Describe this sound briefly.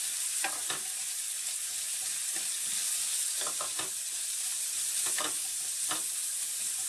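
Diced onions and bacon sizzling in a hot frying pan, with a steady hiss. A wooden spatula scrapes and knocks against the pan at irregular intervals as they are stirred.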